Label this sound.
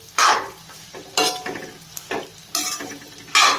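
stirring spoon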